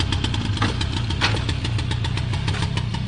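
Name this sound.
moped engine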